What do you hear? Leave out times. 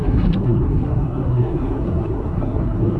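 Steady low rumble of a car driving, heard from inside the cabin.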